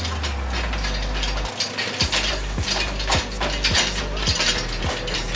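Ratchet-like clicking and small metal clinks as a nut is tightened onto a bolt through stacked aluminium body pieces.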